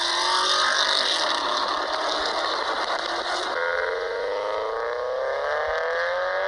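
Recorded car engine and exhaust sound clips played back as quiz questions. The first engine rises in pitch and then holds steady. About three and a half seconds in, it changes to a different engine that climbs slowly in revs and drops away just before the end.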